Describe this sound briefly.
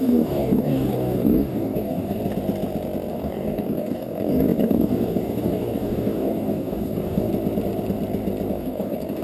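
KTM dirt bike engine running with a muffled sound.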